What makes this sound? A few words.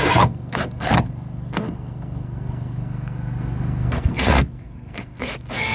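circular saw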